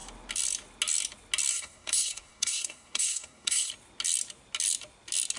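Ratchet spanner tightening nuts down on bolts, its pawl clicking in a short run on each back stroke, about two strokes a second.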